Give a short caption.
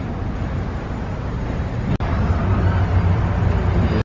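Outdoor street ambience.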